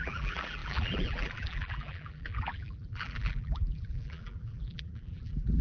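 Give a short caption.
Baitcasting reel winding in line as a small largemouth bass is fought to the boat, with wind buffeting the microphone.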